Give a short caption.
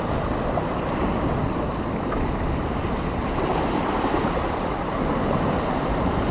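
Steady wash of sea waves with wind buffeting the microphone, an even rushing noise with no clear rises or breaks.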